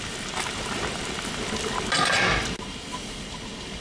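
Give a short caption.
Food sizzling in a frying pan while being stirred, with several louder scrapes or clatters of the utensil against the pan.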